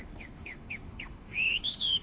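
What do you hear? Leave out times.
A songbird singing in several runs of quick, high chirping phrases with pauses between them, over a steady low rumble.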